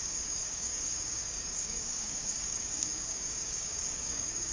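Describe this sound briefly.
A steady chorus of night insects, a continuous high trilling.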